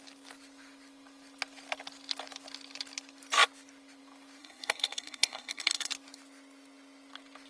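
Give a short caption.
Small screws being screwed in by hand on an Antminer S9 miner's casing.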